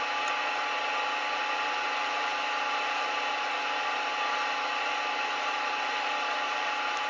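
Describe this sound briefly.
Hot air rework station blowing steadily, a hiss with a steady whine, heating a chip on the phone's logic board to free it from the board.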